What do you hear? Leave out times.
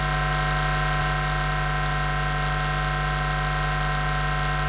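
Steady electrical hiss with a constant hum made of several fixed tones, the noise floor of the recording chain.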